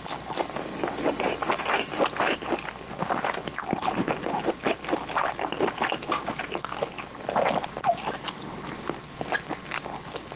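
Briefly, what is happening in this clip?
Close-miked biting and chewing of a nori-wrapped rice ball (onigiri), with many quick, irregular crackles and clicks of the mouth and food.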